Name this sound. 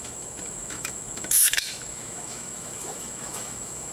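soda can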